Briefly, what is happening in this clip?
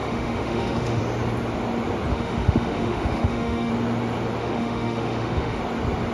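Tobu 8000 series electric train standing at the platform, its equipment giving a steady low hum that fades in and out.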